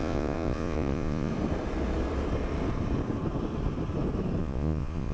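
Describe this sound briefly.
Adventure motorcycle accelerating.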